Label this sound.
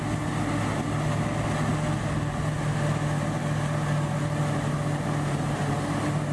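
forage harvester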